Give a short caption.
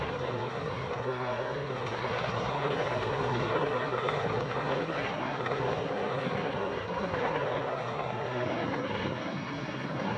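Sikorsky S-64E Skycrane heavy-lift helicopter running on the ground, its twin turbine engines and large rotors making a loud, steady sound.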